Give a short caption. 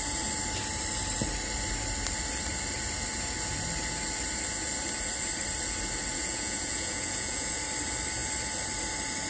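TIG welding arc on stainless steel pipe, running steadily, with the notched ceramic cup rocked against the pipe as it is walked along the joint.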